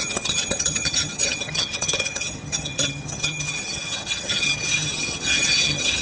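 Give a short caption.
Light metallic clinks and taps from a ritual knife (athame) handled close to the microphone, many small clicks scattered throughout, over a faint steady high ringing tone.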